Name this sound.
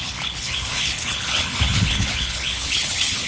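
garden hose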